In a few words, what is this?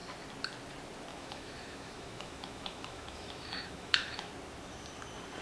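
dog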